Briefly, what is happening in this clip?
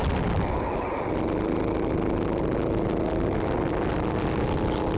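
Go-kart engine heard from the kart itself while it laps, running hard at high revs.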